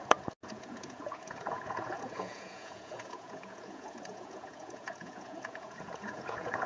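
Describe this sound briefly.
Scuba regulator exhalation bubbles, heard underwater.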